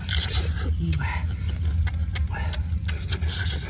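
Eating sounds of raw greens being bitten and chewed: scattered crunches and mouth noises over a steady low rumble.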